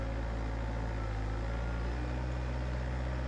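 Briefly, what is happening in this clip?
Engine of a truck-mounted piggyback forklift running close up while it drives, its note stepping up and down a few times as the throttle changes.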